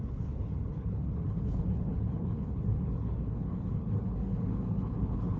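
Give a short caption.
Steady low rumble of road and engine noise from a moving car, heard from inside the cabin.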